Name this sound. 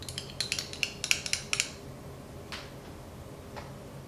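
glass bowl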